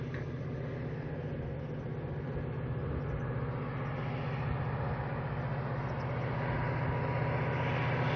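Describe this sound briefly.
Diesel locomotive hauling a freight train.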